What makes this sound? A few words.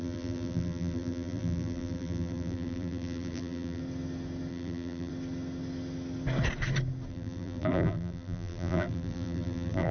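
fuel pump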